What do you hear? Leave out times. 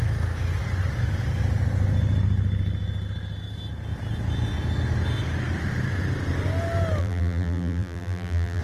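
A long column of motorcycles riding past one after another, engines running steadily, swelling louder several times as groups of bikes go by.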